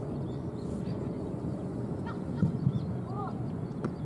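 A soccer ball kicked with one sharp thump about halfway through, followed by a smaller knock, over steady open-field ambience. Faint distant shouts from players follow shortly after.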